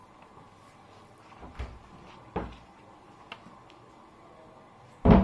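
Craft handling on a tabletop: a few light knocks and taps as a plastic glue bottle and paper are handled, then a louder thump near the end as the glue bottle is set down.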